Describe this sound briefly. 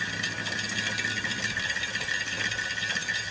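Metal lathe running with a tractor wheel's steel centre disc spinning in the chuck, the cutting tool turning the steel.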